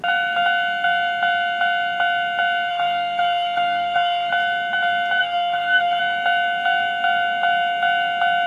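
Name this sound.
crossing bell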